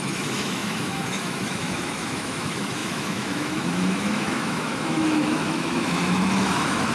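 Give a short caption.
Road traffic on a wet street: a truck's diesel engine running slowly as it manoeuvres, with cars passing and their tyres hissing on the wet road.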